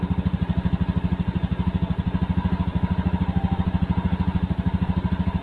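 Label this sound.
scooter engine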